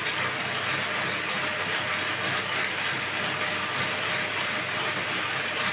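Motor-driven thread-winding machine running steadily, drawing silk thread off turning metal swifts: a continuous dense mechanical rattle with no change in pace.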